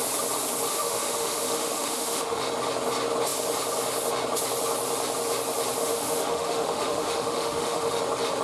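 Gravity-feed spray gun hissing as it sprays paint, over a constant hum. The highest part of the hiss drops out for short spells a few times as the spray stops and starts.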